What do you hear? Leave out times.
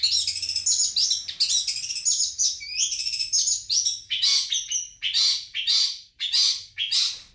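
Long-tailed shrike (cendet) singing: a loud, varied string of quick, high chirps and whistled notes, turning late on into a fast, even chatter of rapidly repeated notes.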